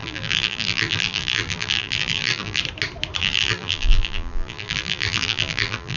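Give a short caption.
Fast typing on a Katze60 60% custom mechanical keyboard with Gateron X linear switches, a carbon fibre plate, GMK Shoko keycaps and no case or PCB foam: a rapid, dense stream of key clacks with a few brief pauses.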